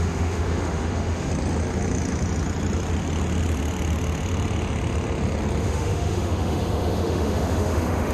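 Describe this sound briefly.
Several racing kart engines running together around an oval track, a steady drone with no single pass standing out.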